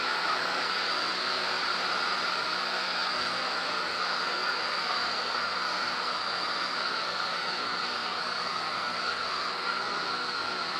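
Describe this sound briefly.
Cessna T210's turbocharged six-cylinder engine and propeller running steadily in flight, with a constant rush of air noise and a steady high whine over it.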